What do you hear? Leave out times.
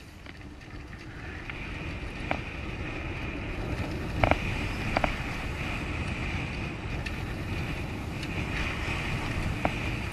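Mountain bike descending a dirt downhill trail: a steady rush of wind and tyre noise, broken by sharp clattering knocks from the bike jolting over bumps, several times.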